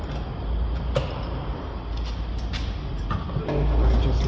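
Metal parts under a car being moved by hand, giving knocks and clunks over a low steady rumble; a sharp knock about a second in and a louder one near the end.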